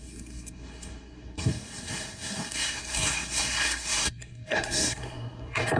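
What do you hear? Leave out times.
Kitchen cooking sounds: a frying pan sizzling in stretches while food is stirred, with chopsticks and utensils clattering against the pan and dishes.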